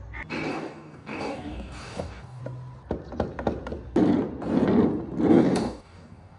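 Wooden model car parts handled on a workbench: the solid-wood body shell and chassis sliding, rubbing and knocking against each other and the table. There is a quick run of small wooden clicks near the middle and louder rubbing and knocks in the second half.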